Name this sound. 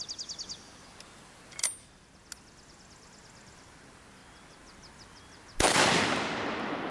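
shotgun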